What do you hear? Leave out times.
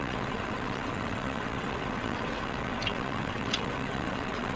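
Utility bucket truck's engine running steadily, with a few light knocks over it.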